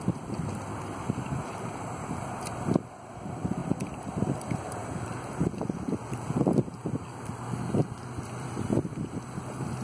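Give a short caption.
Wind buffeting the microphone.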